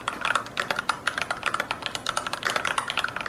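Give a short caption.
Steady, fast typing on a Glorious GMMK Pro mechanical keyboard with an aluminum plate, Pinoko switches lubed with Krytox 205 and GMK keycaps.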